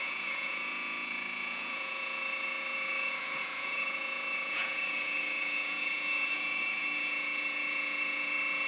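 Electric hydraulic pump of a 1/14-scale JDMODEL EC360 V2 metal RC excavator running with a steady high whine while the boom, arm and bucket cylinders move, with a couple of faint clicks.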